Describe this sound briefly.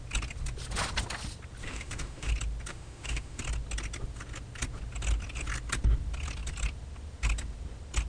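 Typing on a computer keyboard: quick, irregular runs of keystrokes with short pauses.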